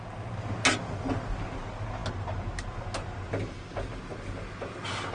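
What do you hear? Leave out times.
Scattered clicks and taps of a screwdriver working against the metal window frame of a 1985 Ford F-150's door.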